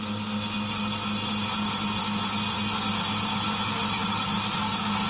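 SkyfireCNC SVM1-VMC vertical mill cutting an aluminium block with an endmill under flood coolant: a steady, loud machining sound, with the spindle's low hum, a constant high-pitched cutting tone and the hiss of coolant spray.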